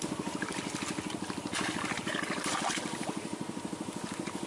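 Feet splashing and wading in shallow muddy pond water, with a few sharp splashes about one and a half and two and a half seconds in, over a steady fast low pulsing in the background.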